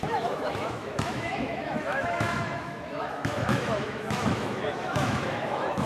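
Indistinct voices of several people talking at once, with irregular thuds scattered through.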